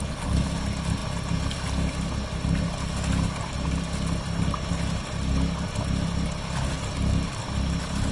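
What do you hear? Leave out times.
Kohler 5E marine generator running, its wet exhaust discharging raw cooling water from a hull outlet: a steady low engine drone with water splashing onto the water below. The stream shows the raw-water cooling flow is working.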